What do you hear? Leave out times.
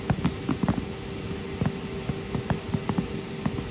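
Fireworks display going off.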